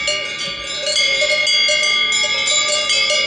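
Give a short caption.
A grazing herd's cowbells clanging continuously and unevenly, many bells of several pitches ringing over one another.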